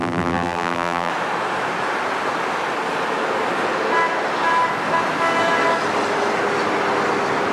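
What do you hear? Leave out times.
Airbus A319 jet engines at takeoff thrust through the takeoff roll and climb-out: a loud, steady rushing noise.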